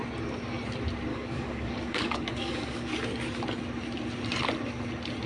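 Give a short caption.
Water bubbling and sloshing in a steel pot of cooking spaghetti, over a steady low hum.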